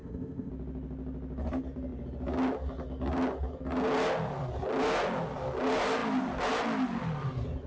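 Honda CBR250RR's parallel-twin engine on a Tritek aftermarket exhaust, idling and then blipped in a quick run of about seven revs, each dropping back toward idle, before it settles to idle near the end. Loud.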